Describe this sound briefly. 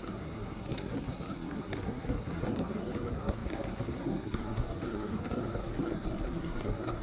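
Dog sled runners rushing over packed snow, with wind buffeting the microphone: a steady, loud rushing noise.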